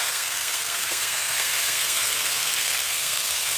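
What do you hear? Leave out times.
Octopus pieces, sliced onion, tomato and garlic sizzling in hot oil in a steel wok as they are stirred with a wooden spatula. The sizzle is loud and steady.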